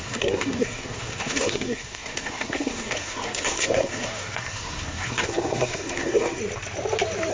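Domestic pigeons cooing repeatedly in their loft, a low call every second or so, with a few sharp clicks in between.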